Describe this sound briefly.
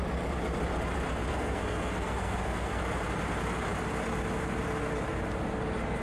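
Steady city street traffic: cars and trucks running along the road with a continuous engine and tyre rumble.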